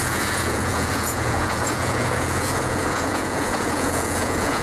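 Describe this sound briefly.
Loaded freight train of container flatcars and cement hopper wagons rolling steadily past close by. A low drone.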